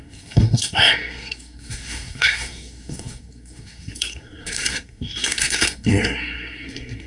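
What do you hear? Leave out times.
A person chewing and biting into chicken wings: irregular mouth clicks throughout.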